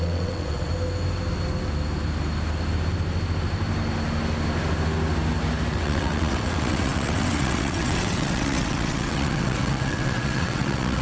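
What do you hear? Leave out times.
Diesel engines of Hino 500 trucks working up a steep hill road, a steady low engine drone.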